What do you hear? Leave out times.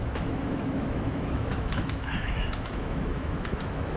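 Steady wind and rolling noise on the microphone of a camera mounted on a moving bicycle, with a few light clicks scattered through it.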